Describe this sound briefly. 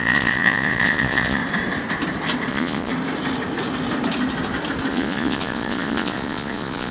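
Miniature ride-on steam locomotive and its passenger cars running past on a small-gauge track.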